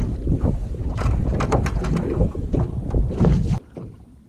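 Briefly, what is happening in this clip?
Wind rumbling on the camera microphone over waves slapping against the hull of a small flat-bottomed boat, with scattered sharp knocks.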